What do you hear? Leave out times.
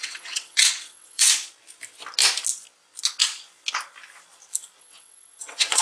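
Irregular clicks, taps and short rustles of a Lenovo G570 laptop's plastic top case and small parts being handled, with a flat cable and board pressed into place.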